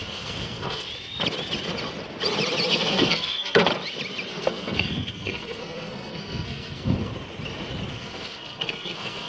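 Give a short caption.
Radio-controlled Clod-style monster trucks racing on dirt.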